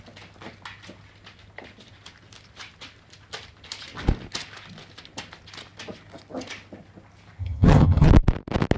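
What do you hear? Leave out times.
A litter of Weimaraner puppies eating from bowls and scrambling over newspaper: a run of quick, irregular clicks and paper crinkles.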